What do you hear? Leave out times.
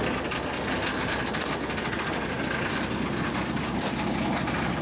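Steady, continuous machine rumble with a hiss over it.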